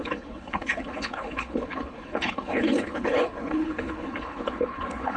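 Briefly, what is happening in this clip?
Close-up eating sounds of a person slurping and chewing soup dumplings: an irregular run of wet mouth smacks and slurps.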